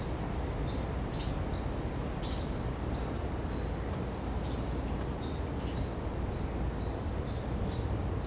Recorded w/ Sound Devices MixPre-6 w/ Studio Projects C-4 Small Diaphragm Stereo Pair Microphones in a Philadelphia backyard at 4:30 pm on Thursday afternoon.